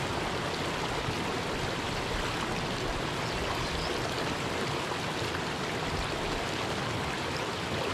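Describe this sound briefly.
Mountain stream rushing over boulders in small rapids: a steady, even rush of water.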